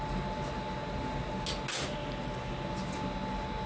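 One sharp snip of scissors cutting paper about two seconds in, with a fainter click just before it, over quiet room tone.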